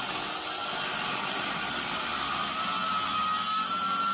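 Handheld electric circular saw cutting through a thick teak beam, running steadily with a thin whine over the cutting noise.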